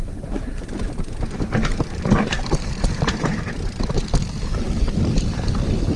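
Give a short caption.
Wind rushing over the camera microphone and mountain-bike tyres rolling fast over a dirt trail, with scattered clicks and rattles from the bike over bumps.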